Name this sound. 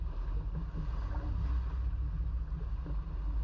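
wind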